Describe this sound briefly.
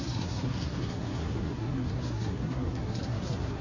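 Wirtgen W 250i road planer running under load as it mills off the asphalt, its engine a steady loud drone. Over it come irregular rushes and rattles of asphalt planings pouring off the conveyor into a steel tipper lorry body.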